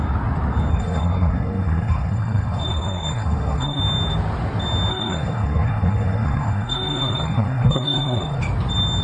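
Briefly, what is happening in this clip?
Kidde conventional fire alarm system's sounder going off in alarm.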